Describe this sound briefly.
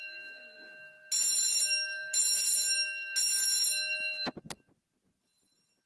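Building fire alarm sounding in the temporal-three evacuation pattern.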